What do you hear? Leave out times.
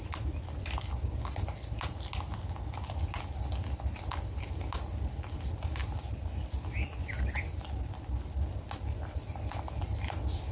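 Vervet monkeys crunching and chewing birdseed and maize kernels close by, with sharp irregular cracks as the seeds break.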